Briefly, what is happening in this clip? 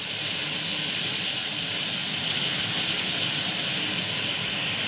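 Tomato and spice masala sizzling steadily in hot vegetable oil in a kadai.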